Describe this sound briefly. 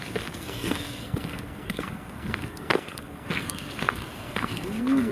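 Footsteps crunching on a frozen dirt yard as a man carries two buckets of water, with short scuffs and clicks throughout.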